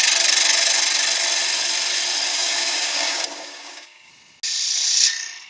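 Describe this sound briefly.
Turning gouge cutting across the face of a wood blank spinning on a lathe, a scraping cut in several passes that clean up the face.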